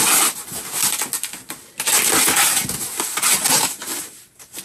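Blue painter's tape on a cardboard box being cut with a small blade and torn, and the cardboard flaps pulled open: irregular scraping, tearing and crackling with sharp clicks, in several short bouts, the loudest about two seconds in.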